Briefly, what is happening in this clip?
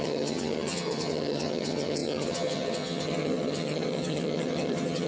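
Husqvarna 3120 XP chainsaw's large two-stroke engine running at high revs while cutting through a thick trembesi log, its pitch sagging now and then as the chain takes load.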